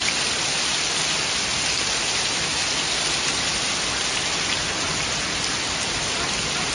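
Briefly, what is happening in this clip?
Heavy rain falling steadily, a constant hiss of water that does not let up.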